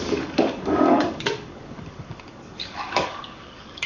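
A ceramic mug and a glass water pitcher handled on a kitchen counter: several short knocks and clinks, then water poured from the pitcher into the mug near the end.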